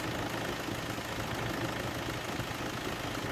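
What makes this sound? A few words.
diesel engine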